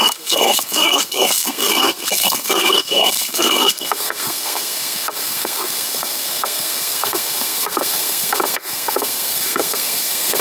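Stone roller rocked back and forth on a flat stone grinding slab, crushing ginger to paste: rough grinding strokes about twice a second. About four seconds in it gives way to a knife chopping bottle gourd on a wooden board, a string of sharp knocks.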